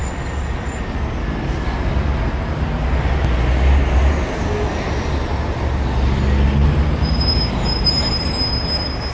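Steady rumble of city road traffic, a continuous wash of vehicle noise that is heaviest in the low end, with a faint high squeal near the end.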